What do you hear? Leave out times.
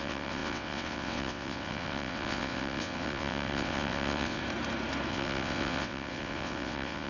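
Mobile flash-butt rail welding machine at work: the crackle of the flashing weld over the machine's steady engine.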